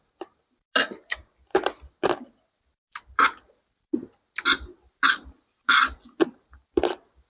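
Eating sounds: about a dozen short, irregular clicks and crunches from spoons and forks against plates and chewing of fried food, with no speech.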